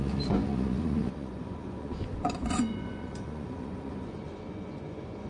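Cookware clinking: a sharp knock about half a second in over a steady low hum that stops abruptly, then two quick metallic clinks near the middle that ring on briefly.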